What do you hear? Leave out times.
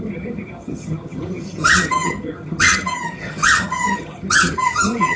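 A squeaky dog toy squeaking as small dogs bite and tug at it.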